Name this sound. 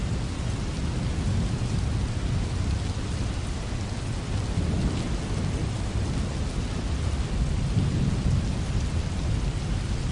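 rain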